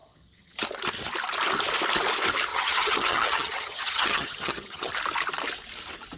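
Muddy water splashing and sloshing in a basin as a hand churns a plastic toy truck through it to wash it, starting suddenly about half a second in.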